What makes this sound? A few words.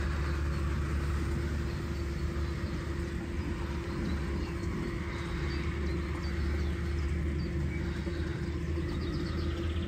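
hum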